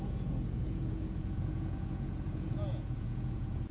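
Outboard motor of a small nori-farming boat running steadily, a low even hum with the boat under way.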